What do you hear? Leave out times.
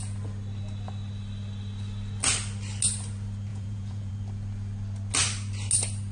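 Spring-loaded desoldering pump firing again and again.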